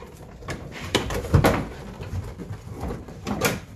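A Ford Festiva's plastic dashboard being lifted and shoved out of the car, knocking and scraping against the interior in several clunks, the loudest about one and a half seconds in.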